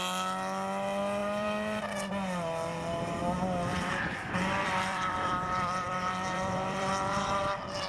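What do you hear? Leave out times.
Citroën Saxo rally car on a stage: the engine note falls in steps as it slows for a bend.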